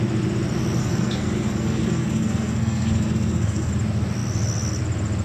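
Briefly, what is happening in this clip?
Insects, likely crickets, trilling in a rapid, even high-pitched pulse over a steady low hum.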